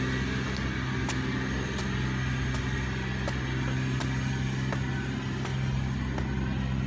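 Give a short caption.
Pressure washer's engine running steadily with a low, even hum, with scattered sharp clicks over it.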